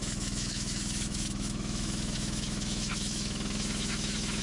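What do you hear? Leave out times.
Pressure washer running: a steady motor drone under the hiss of a high-pressure water jet spraying onto the steel track plates and track frame of a crawler dozer.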